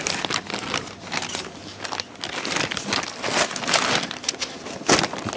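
Handling noise from a small camera being held and moved: fingers rubbing and tapping near its microphone make dense rustling and clicking, with a sharp knock about four and a half seconds in as the camera is set down.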